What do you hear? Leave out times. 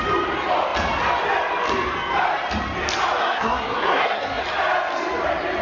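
Step team performing: loud shouted voices and crowd yelling over sharp stomps and claps.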